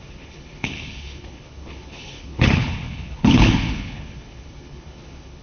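A judoka thrown onto judo mats: two heavy thuds with breakfall slaps about a second apart, echoing in a large sports hall, after a soft tap about half a second in.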